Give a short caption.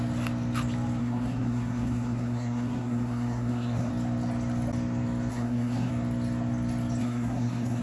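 Sauce simmering in a pan: faint, scattered small bubbling ticks over a steady low hum.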